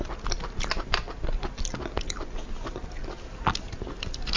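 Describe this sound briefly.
Close-miked eating sounds: wet chewing, smacking and crunching of sauced beef bone marrow and the meat on the bones, with many small mouth clicks.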